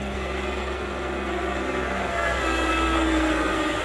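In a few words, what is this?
electric winch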